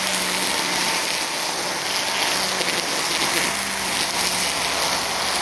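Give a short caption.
EGO Power+ battery string trimmer running steadily while cutting grass, its motor hum wavering slightly in pitch under changing load.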